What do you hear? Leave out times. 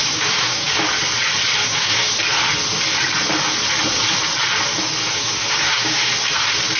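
Cold tap water running steadily into the sink over pinto beans as they are rinsed, with faint clicks of the beans being moved about.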